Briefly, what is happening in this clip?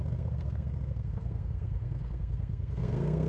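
Polaris RZR Turbo side-by-side's engine revving hard in repeated rising and falling bursts as it crawls up a rock ledge, with some clatter of tyres on rock.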